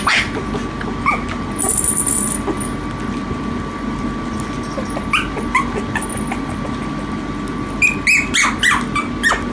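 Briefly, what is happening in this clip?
Maltese puppies squealing and yipping in short, high squeaks while play-wrestling. There is a pair early on, a few scattered ones.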